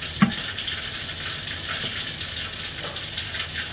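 Water at a rolling boil in a steamer pot, a steady bubbling hiss, with a sharp knock about half a second in as the glass lid is lifted off.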